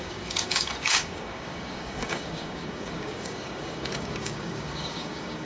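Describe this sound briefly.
A pistol being handled and wiped with a cloth.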